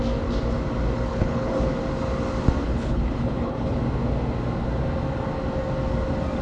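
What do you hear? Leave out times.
Machinery running in a machine shop: a steady mechanical hum with a low rumble and a faint held tone, with a few light clicks.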